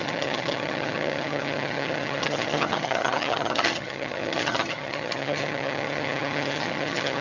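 Wood-Mizer LT70 sawmill's hydraulic log turners rolling a big log on the bed, the wood and bark cracking and splintering in sharp clicks and bursts as it turns, over the steady run of the mill's engine.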